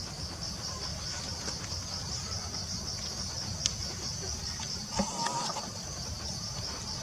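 Insects chirring in the forest: one steady, high, rapidly pulsing buzz that runs on without a break. A faint short call can be heard about five and a half seconds in.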